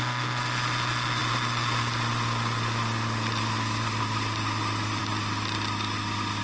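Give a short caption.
Motor vehicle engine running at a steady cruise while driving on an asphalt road, an even drone with tyre and wind noise.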